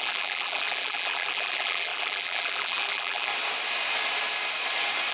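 Hand-held electric drill running steadily as its twist bit bores through a steel plate (the log splitter's idler arm), with a steady high whine over the cutting noise.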